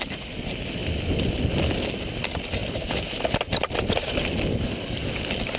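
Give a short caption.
Mountain bike ridden fast down a dirt singletrack: tyres rumbling over the dirt, the bike rattling and clattering over bumps and roots, and wind buffeting the microphone.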